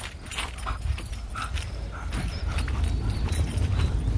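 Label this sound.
footsteps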